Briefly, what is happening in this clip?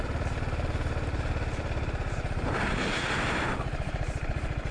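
Bajaj Pulsar RS200's single-cylinder engine running as the motorcycle is ridden over a rough, stony off-road track.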